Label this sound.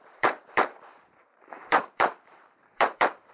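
pistol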